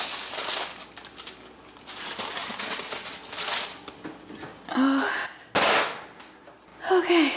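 Aluminium foil crinkling as a foil-wrapped tray of food is handled and slid into an oven, then the oven door shut with one sharp clunk about six seconds in. Two short sighing vocal sounds come just before and after the clunk.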